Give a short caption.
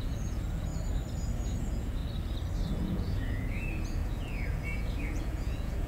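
Outdoor ambience: small birds chirping in short, scattered calls over a steady low rumble.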